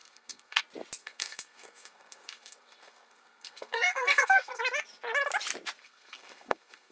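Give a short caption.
Scattered small clicks, taps and rustling as hand tools are handled: a stud finder and strips of painter's tape.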